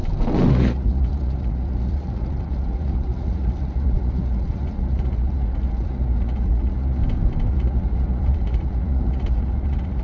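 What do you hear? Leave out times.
Car driving along the road: a steady low rumble of road and engine noise.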